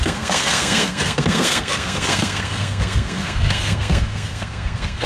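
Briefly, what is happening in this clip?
Heavy Cordura fabric seat cover being pulled and fitted over a truck seat: rustling and scraping of the material in repeated bursts, with a few sharp clicks and knocks as it is worked around the seat.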